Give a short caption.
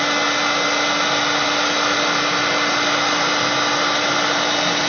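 Electric heat gun running.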